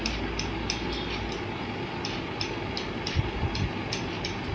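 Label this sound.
scissors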